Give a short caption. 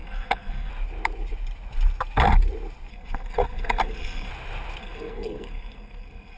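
Mountain bike descending a dry dirt and rock trail, heard from a helmet camera: a rushing of wind and tyre noise that swells and eases, with frequent rattles and clacks from the bike over bumps.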